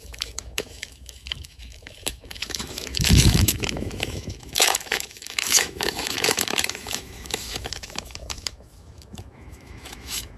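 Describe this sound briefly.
Foil wrapper of a Pokémon booster pack being torn open and crinkled.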